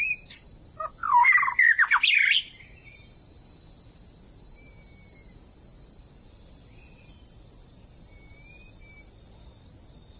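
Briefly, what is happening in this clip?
A steady, high, pulsing insect chorus throughout, with scattered short bird chirps.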